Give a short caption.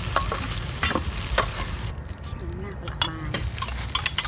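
Yellow paste frying in hot oil in a stainless steel pot.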